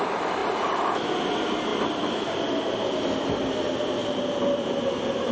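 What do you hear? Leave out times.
Bombardier-built Rotterdam metro trains in underground stations: steady rumble and wheel-on-rail noise, with an electric motor whine that falls slowly in pitch as a train slows into the platform.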